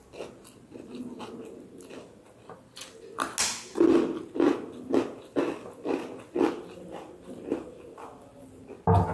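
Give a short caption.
A person chewing a mouthful of idiyappam (string hoppers) and dried-fish curry close to the microphone.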